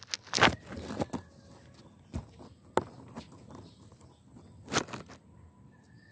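Dry leaves and weeds rustling and crunching in short, irregular bursts, with a few sharp cracks.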